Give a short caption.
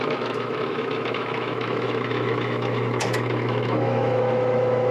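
Penny-pressing souvenir machine: coins clink into the slot.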